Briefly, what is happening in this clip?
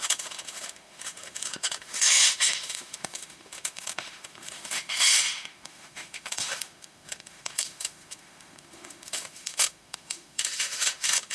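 Metal clinks and clicks from a folding stainless-steel Firebox twig stove being unfolded and its metal rods fitted into place.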